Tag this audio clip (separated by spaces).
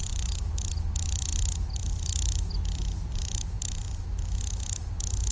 grasshopper insect